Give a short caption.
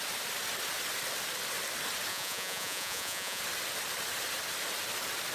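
Recorded waterfall: a steady rush of falling water.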